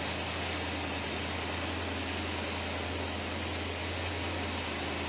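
Ford 351 Windsor V8 with a four-barrel carburettor idling steadily, a constant low hum with no revving.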